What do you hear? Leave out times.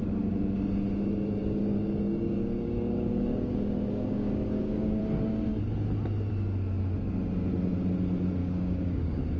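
Motorcycle engine under way, heard from the bike itself, its pitch climbing and dropping back as it shifts gear.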